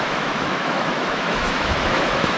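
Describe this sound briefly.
Steady rushing of a mountain creek, with a couple of faint clicks.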